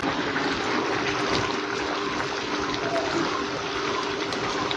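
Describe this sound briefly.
Curry simmering in a pan on a gas burner: a steady bubbling hiss, with a faint steady hum underneath.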